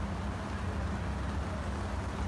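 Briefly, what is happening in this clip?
Heavy rain pouring down, a steady dense hiss of rain falling on tent canopies and wet pavement, with a steady low hum underneath.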